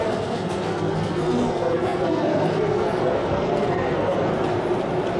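Indistinct voices over a steady rumble of shop-floor background noise.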